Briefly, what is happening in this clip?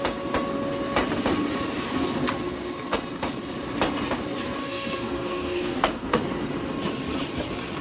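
Three coupled KuMoYa 145 series electric service railcars passing: wheels clacking over rail joints under a steady whine.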